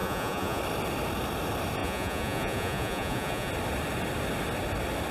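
Whitewater of the Rhine Falls rushing over rock, a loud, steady roar of falling water.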